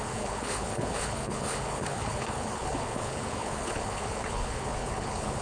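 Honey bees buzzing steadily around the hives, with a few short sharp ticks.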